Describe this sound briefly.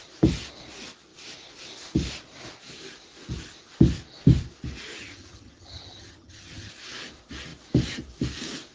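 A cloth rag rubbing a finish onto wooden clock-face panels: a faint, continuous scrubbing. It is broken by scattered light knocks as the loose panels are pressed and shifted.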